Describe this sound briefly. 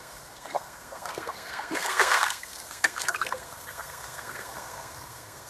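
Canoe paddle strokes in water: quiet dripping and trickling.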